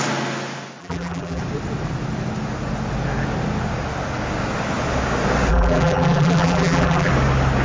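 Road traffic ambience: a motor vehicle's low engine hum swells to its loudest about six to seven seconds in, then eases off.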